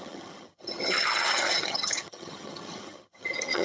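Dried soup ingredients tipped from a small ceramic dish into a clay pot of water, splashing and plopping in. There are two pours, one about a second in and another near the end, which is lotus seeds dropping in.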